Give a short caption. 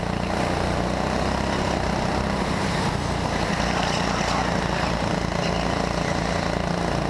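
Go-kart engine running steadily at speed, heard close up from a camera mounted on the kart.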